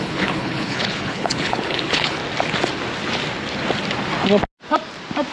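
Footsteps of a person and a dog walking on a dirt path: scattered light ticks and scuffs over outdoor background. A short voice sound comes near the end, then the sound cuts off abruptly.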